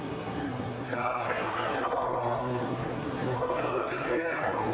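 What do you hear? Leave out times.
A field of winged sprint cars racing on a dirt oval, their engines running hard at high revs, the pitch swelling and sagging as the pack goes around the track.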